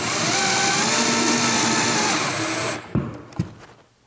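Cordless drill/driver running for about three seconds as it drives a receptacle's mounting screw into the wall box, the motor pitch climbing as it spins up and dropping as it slows and stops. Two light clicks follow.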